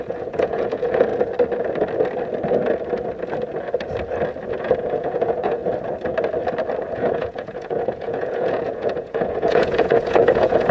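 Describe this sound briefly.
Underwater sound of a creek heard through a submerged camera: a steady, muffled rush of flowing water with constant fine crackling and clicking.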